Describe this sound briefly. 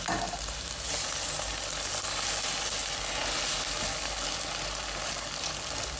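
Beaten eggs frying in hot oil in a stainless steel pot, sizzling steadily while a spatula stirs and scrapes them.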